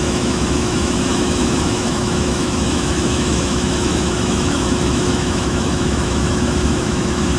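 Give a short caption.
Rushing discharge water churning steadily at a small hydropower plant's outflow, with a constant mechanical hum running under it.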